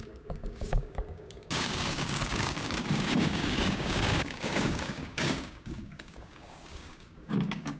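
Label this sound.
plastic bag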